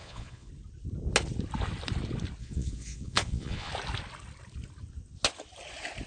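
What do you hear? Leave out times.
Shallow muddy water splashing and sloshing as it is flung out of a channel in repeated sprays.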